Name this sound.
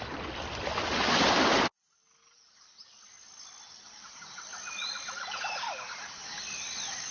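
ocean waves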